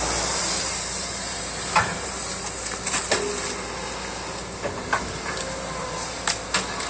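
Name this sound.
excavator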